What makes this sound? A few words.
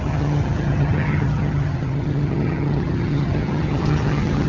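engine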